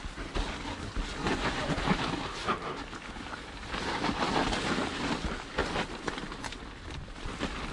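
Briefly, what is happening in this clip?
Full-suspension mountain bike riding down a steep, muddy trail.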